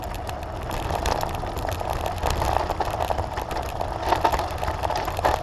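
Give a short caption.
Mountain bike descending fast on a loose gravel track: tyre noise and steady rattling and knocking over stones, with a constant low rumble of wind on the microphone.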